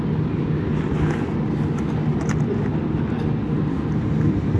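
Steady low rumble and hum of background noise, with a few faint clicks scattered through it.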